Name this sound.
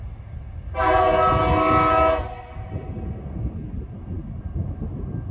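train horn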